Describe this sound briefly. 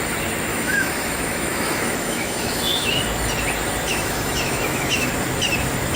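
Outdoor riverside ambience.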